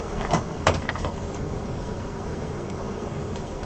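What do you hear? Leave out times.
Sparse clicks of a computer keyboard and mouse.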